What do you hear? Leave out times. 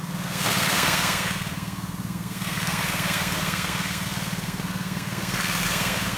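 Small waves washing onto a sandy beach.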